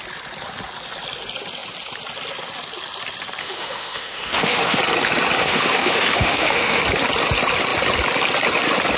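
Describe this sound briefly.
Small mountain stream trickling and gurgling.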